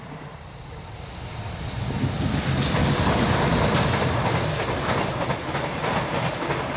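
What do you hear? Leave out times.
A JR Freight container train hauled by an EH500 electric locomotive passing close by, its wagons' wheels clattering steadily and rapidly over the rail joints.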